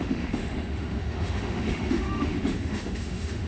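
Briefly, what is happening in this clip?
Freight train cars rolling on the rails: a steady low rumble with a few sharp clicks and clanks scattered through it.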